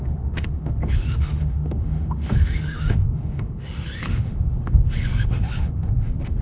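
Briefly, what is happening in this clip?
Water and wind noise around a fishing kayak at sea while a hooked fish is being brought in, with scattered clicks and knocks of gear handling.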